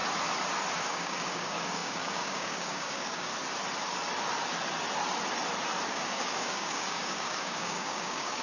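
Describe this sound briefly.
Marx tinplate toy diesel trains running on three-rail tinplate track.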